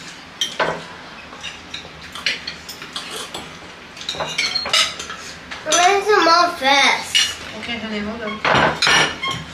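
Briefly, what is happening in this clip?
Forks and a serving spoon clinking and scraping on plates and a serving bowl as rice is served and eaten, in many short clicks.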